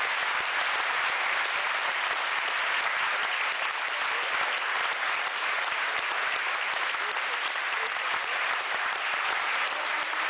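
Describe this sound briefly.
Crowd applauding loudly, a dense steady clapping with some cheering.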